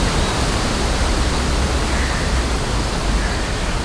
Tempelhofer Feld, Berlin, Deutschland - spring sunday, wind in poplars
easter Sunday late afternoon, nice breeze in my beloved group of poplar trees on former Tempelhof airport.
(Sony PCM D50, DPA4060)
Berlin, Germany, April 2014